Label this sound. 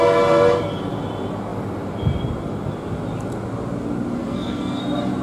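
vehicle horn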